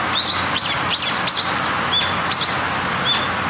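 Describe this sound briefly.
Birds chirping.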